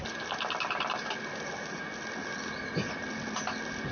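A quick run of faint, rapid clicks about half a second in, followed by a few single clicks, over a faint steady whine.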